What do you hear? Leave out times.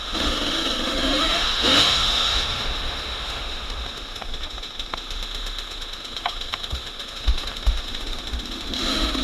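Enduro motorcycle engine revving up and down in repeated surges while being ridden, with wind rumbling on the microphone.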